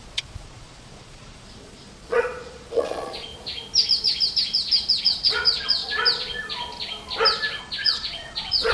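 After a quiet start, dogs begin barking about two seconds in, in short separate bursts. From about three and a half seconds in, a bird calls over them in a fast run of high, falling chirps, about four a second.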